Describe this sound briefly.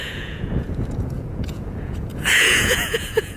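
Wind buffeting the microphone throughout.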